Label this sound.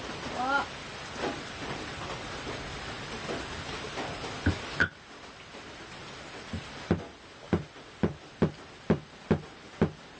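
knife on stone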